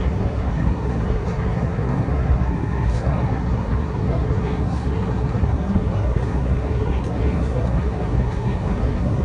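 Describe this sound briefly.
Airliner cabin noise on approach: the engines and airflow make a steady low roar, with a thin steady whine above it.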